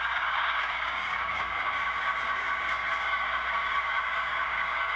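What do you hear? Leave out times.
Sound-decoder diesel prime mover of a Bachmann HO EMD E7-A model, playing through the locomotive's small on-board speaker.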